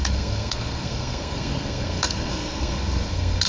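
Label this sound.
computer mouse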